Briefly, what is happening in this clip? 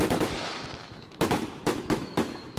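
Aerial fireworks display.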